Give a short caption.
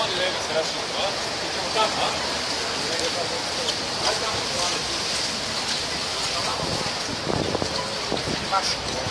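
City street ambience: a steady hiss of traffic on a wet road, with the indistinct voices of a group of people talking.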